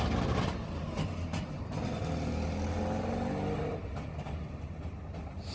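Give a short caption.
A Trabant's two-stroke two-cylinder engine running as the small car drives off.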